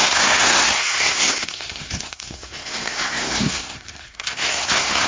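Clear plastic packaging bags crinkling as they are handled. The crinkling is loudest for the first second and a half, dies down, and picks up again near the end.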